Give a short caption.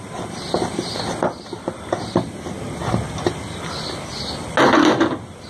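A screwdriver turning out the screw that holds the plastic pulsator of a twin-tub washing machine: scattered sharp clicks and knocks of the tool on the screw and agitator.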